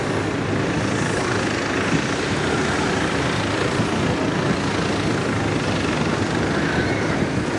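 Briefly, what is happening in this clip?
Large container ship passing close by: a steady rushing of its bow wave and hull wash through the water over a low engine drone, with some wind on the microphone.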